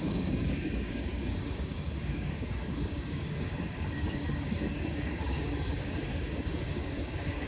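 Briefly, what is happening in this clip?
CSX freight train's cars (tank cars, coil cars and covered hoppers) rolling past at speed: a steady, loud rumble of steel wheels on the rails.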